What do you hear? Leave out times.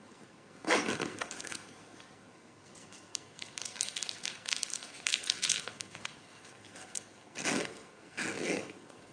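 Small nylon backpacks being handled: irregular bursts of fabric rustling and crinkling.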